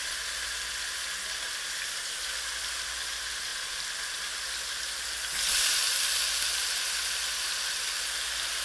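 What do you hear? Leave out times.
Oxtails sizzling as they sear in hot olive oil and melted light brown sugar, the browning stage before pressure cooking.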